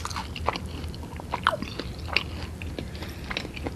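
Chewing and biting into fried chicken wings, with irregular wet mouth clicks and small crunches.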